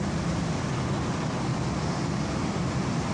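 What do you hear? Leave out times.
Steady road traffic noise.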